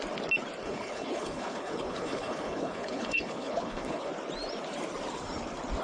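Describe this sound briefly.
River current running over a shallow riffle, a steady rushing of water.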